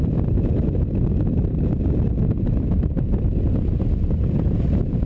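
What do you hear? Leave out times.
Loud, steady wind buffeting and road and engine noise in an open-top Mazda MX-5 driven at speed.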